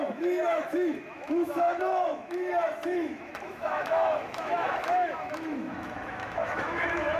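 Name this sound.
crowd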